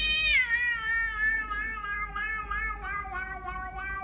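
Grey cat giving one long, drawn-out meow that jumps up at the start, then slides lower and wavers in pitch.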